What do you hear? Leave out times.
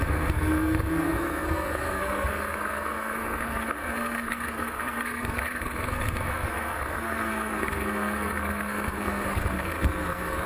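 Kawasaki ZX-6R (G2) sports bike's inline-four engine running hard on track.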